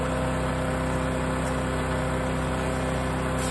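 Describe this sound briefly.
Small four-stroke gasoline engine of a mini wood chipper running steadily at speed.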